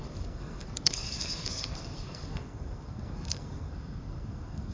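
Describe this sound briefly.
Wind rumbling on the microphone, with a few sharp clicks and brief rustles of a spinning rod and reel being handled.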